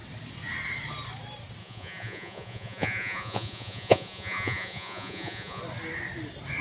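A crow cawing over and over, a harsh call about once a second. A few sharp clicks or taps come in the middle, the loudest about four seconds in.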